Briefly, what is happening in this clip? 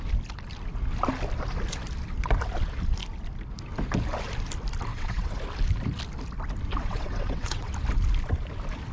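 Water splashing and lapping around a Field & Stream Eagle Talon 12 kayak.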